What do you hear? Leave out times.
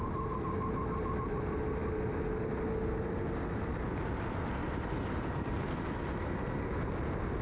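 Racing go-kart engine running at race speed, its note rising and falling a little through the corners. It sits under a heavy, steady rush of wind on a helmet chin-mounted camera's microphone.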